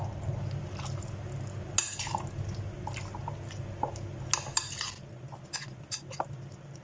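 A utensil clinking and scraping against a mixing bowl in irregular light knocks as chicken is stirred through its spiced yogurt marinade.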